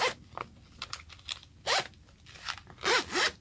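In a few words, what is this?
zipper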